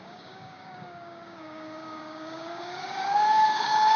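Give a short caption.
Traxxas Spartan RC speedboat's brushless motor (Castle 1520 1600Kv) whining at speed.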